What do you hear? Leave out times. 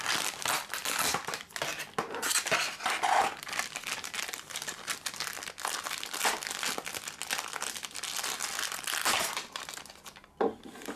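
Thin clear plastic packaging crinkling and crackling as it is handled and pulled apart, in three long stretches with quiet pauses between.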